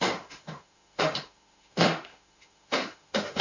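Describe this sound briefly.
Footsteps on a wooden sports-hall floor.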